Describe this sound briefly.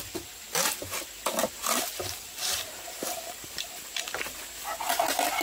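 Dry bamboo leaves and twigs on the ground rustling and crackling under hands.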